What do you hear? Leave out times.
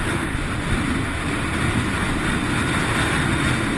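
Wind rushing over a helmet-mounted camera microphone on a moving 2011 Honda VFR800 motorcycle, with road and engine noise underneath.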